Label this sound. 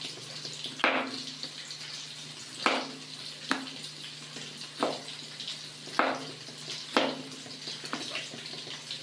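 knife chopping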